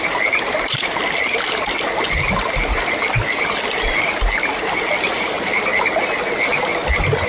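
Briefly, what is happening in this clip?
Frogs calling.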